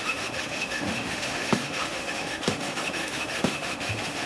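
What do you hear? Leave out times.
Conveyor belt running under an aggregate bin at a concrete batching plant, carrying sand.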